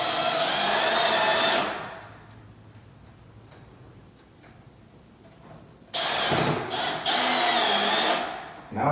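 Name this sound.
cordless drill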